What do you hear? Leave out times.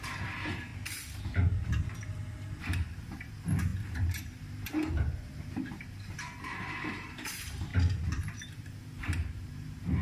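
Automatic market-hanger making machine running: its vibratory bowl feeders hum steadily while small metal parts clink and rattle, with repeated sharp clacks from the assembly station.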